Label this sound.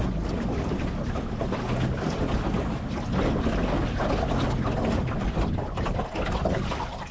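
wind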